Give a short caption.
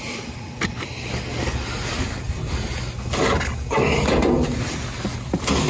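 Sheet-metal blower housing scraping and knocking against the cabinet of a York package unit as it is turned and worked into place.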